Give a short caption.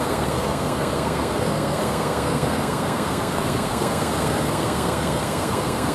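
Ocean surf breaking and washing up the beach in a steady, continuous rush, with a faint low hum underneath.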